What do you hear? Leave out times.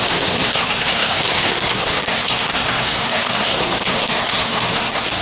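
HO scale model freight train rolling past, its wheels clicking and crackling irregularly over the track, with a faint steady hum underneath.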